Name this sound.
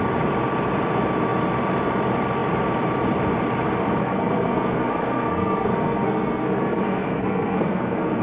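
boat engine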